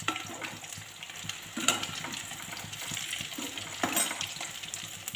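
Whole boiled potatoes sizzling steadily as they deep-fry in hot oil, with a few clinks of a metal slotted spoon against the pan as they are turned.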